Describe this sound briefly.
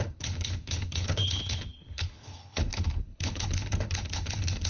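Typewriter keys clattering in rapid runs of strokes, pausing now and then between lines.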